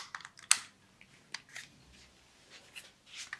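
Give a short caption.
Barber's scissors and small tools being handled, making a run of irregular sharp clicks and snips.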